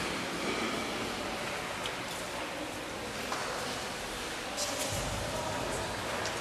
church ambience, Rovinj
sounds of tourists wandering through the church in Rovinj